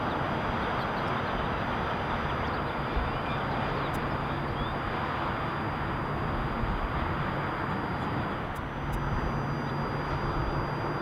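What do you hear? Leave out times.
Distant airliner jet engines.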